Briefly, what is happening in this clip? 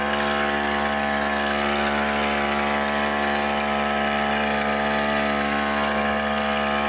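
Small gasoline engine of a motorized backpack power sprayer running at a steady speed while spraying.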